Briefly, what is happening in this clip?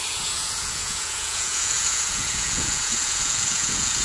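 Corded electric drill running at full speed, spinning a paint-covered canvas so the paint flies off, a steady high whir with the canvas whooshing through the air.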